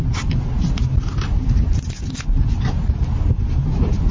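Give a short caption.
Steady low rumble.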